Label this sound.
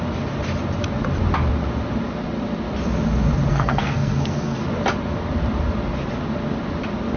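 TIG welder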